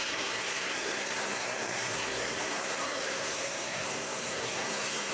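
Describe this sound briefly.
Cessna 208 Grand Caravan's single turboprop engine and propeller running at taxi power, a steady droning hum with a high turbine whine, growing slowly louder as the aircraft comes closer.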